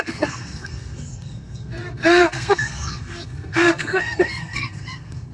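Metro car running with a steady low rumble, over which a person makes bursts of short, pitched vocal sounds like gasps or whimpers, about two seconds in and again about four seconds in.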